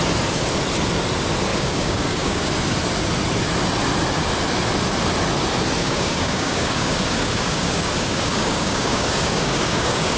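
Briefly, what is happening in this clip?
Steady rush of a jungle stream and small waterfall, an even hiss-and-roar of water with no break.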